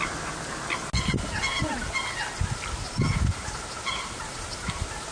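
Bird calls: a few short, low honking calls in irregular bursts starting about a second in, over faint higher chirps.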